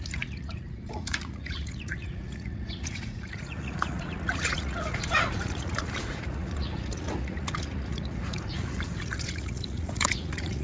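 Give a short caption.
Water trickling and dripping, with scattered short clicks and knocks.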